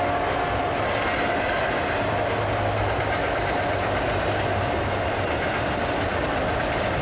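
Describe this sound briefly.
Double-stack intermodal freight train passing at about 50 mph: the steady, loud rolling noise of its container cars' wheels on the rails.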